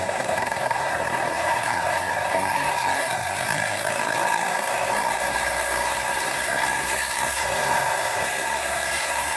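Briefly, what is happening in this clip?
80cc two-stroke motorized-bicycle engine (Wildcat PK80) running steadily under way.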